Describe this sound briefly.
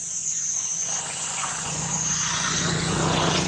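Outdoor insect chorus.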